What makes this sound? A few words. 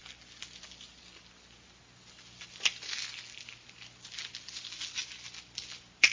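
rustling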